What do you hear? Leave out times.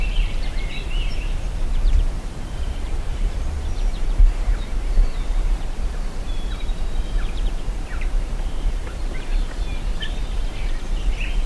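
Low, steady wind rumble on the microphone.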